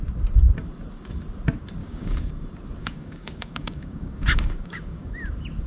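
Canada jays giving a few short, curving whistled calls near the end, over scattered sharp clicks and a low rumble. The sound cuts off abruptly just before the end.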